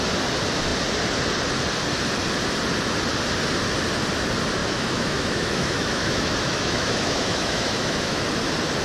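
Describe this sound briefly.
Whitewater river rapids rushing over boulders: a steady, even rush of water.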